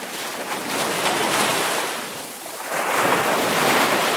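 Waves washing in: a rushing hiss that swells twice, once about a second in and again about three seconds in.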